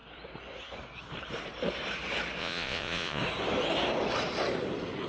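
Electric 1/8-scale RC trucks running on a dirt track: motor whine and tyres on dirt, growing louder about two and a half seconds in, after a few sharp clicks at the start.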